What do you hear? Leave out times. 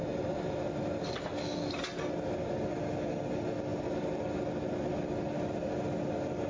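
Steady motor hum of a hydraulic forging press's power unit running. Bright metallic clinks and taps of steel on steel ring out in clusters.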